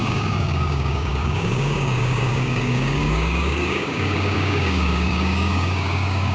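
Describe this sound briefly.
Crawler bulldozer's diesel engine running hard as the dozer pushes soil with its blade. The engine note dips and comes back up several times.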